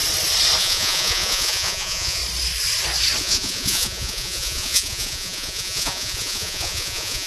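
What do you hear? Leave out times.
Water jet from a hose spraying onto the metal tracks and panels of a combine harvester, a steady hiss that shifts in level as the jet is moved.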